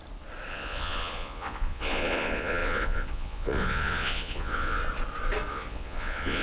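A person breathing heavily through a face mask close to the microphone, several wheezy in-and-out breaths about a second apart, with a single faint knock partway through.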